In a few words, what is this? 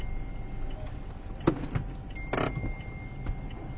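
car interior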